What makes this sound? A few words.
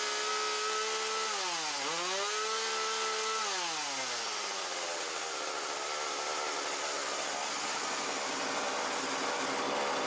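chainsaw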